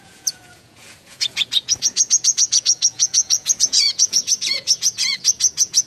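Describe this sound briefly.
Male brown-throated sunbird (kolibri kelapa) singing.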